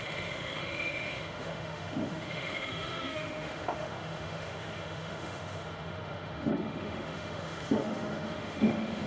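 Machine tool cutting the metal hub of a motorcycle wheel rim: a steady machine hum with the cutter squealing in high, wavering tones for a second or two at a time in the first half, and a few short dull knocks near the end.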